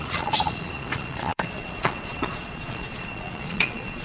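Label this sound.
animal chirp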